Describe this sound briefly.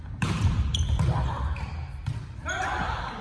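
Volleyball rally in a large gym hall.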